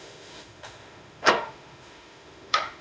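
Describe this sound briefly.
Wooden panels being set and pressed into place on a carved wooden car body: a handful of separate short knocks and clacks of wood on wood.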